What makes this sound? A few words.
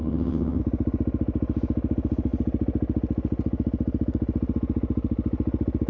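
motorcycle engine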